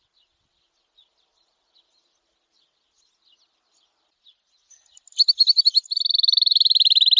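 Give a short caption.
Domestic canary singing: fast rolling trills of rapidly repeated high notes, with a few lower whistled notes, in separate phrases.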